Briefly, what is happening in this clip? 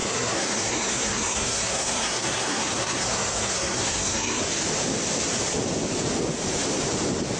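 Ocean surf breaking and washing up the beach: a steady rush of waves that swells and eases slightly as each wave breaks.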